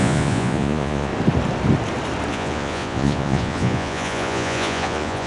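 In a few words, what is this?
wind noise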